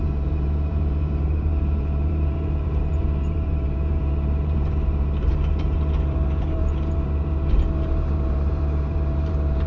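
Cat 305 E2 mini excavator's diesel engine running steadily under load, heard from the operator's seat, with a steady whine over it as the bucket digs and curls in dirt. Faint clicks and scrapes come around five and a half to seven and a half seconds in.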